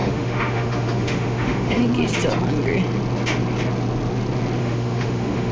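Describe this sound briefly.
A steady low hum with scattered small clicks and rustles over it.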